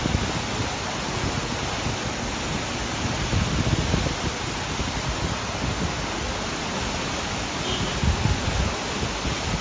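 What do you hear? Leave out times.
Waterfall pouring down a rock face, a steady rushing hiss of falling water.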